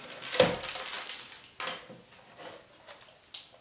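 A Cinch wire binding machine being flipped over and set down on a wooden tabletop: a loud knock about half a second in, a second knock a little over a second later, then a few lighter clicks and rattles of its parts.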